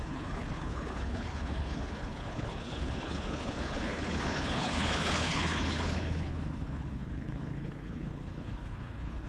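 Road traffic noise over a steady low rumble, with a motor vehicle passing about five seconds in, swelling and then fading.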